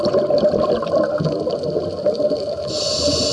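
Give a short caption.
Scuba diver breathing through a regulator underwater.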